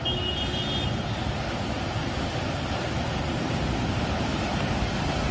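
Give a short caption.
Cars and motorbikes driving through shallow floodwater: steady traffic noise of engines and tyres pushing through water.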